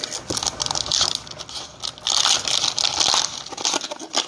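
Foil wrapper of a trading-card pack crinkling and tearing as it is opened by hand, in irregular crackles that are busiest from about two seconds in.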